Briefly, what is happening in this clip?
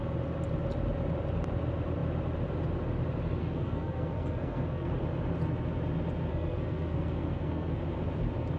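Steady road and engine noise inside a vehicle cruising on a highway, a low rumble with a steady whine running over it.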